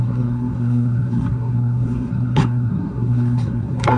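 Steady low hum with one faint click, then two sharp knocks near the end as the tilt-head of a KitchenAid Artisan stand mixer is lowered into place over the bowl.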